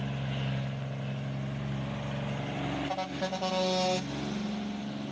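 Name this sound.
semi truck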